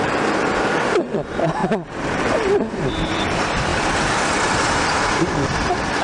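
Steady wind rush on the microphone over the running engine of an old geared scooter being ridden at speed, with road traffic around it.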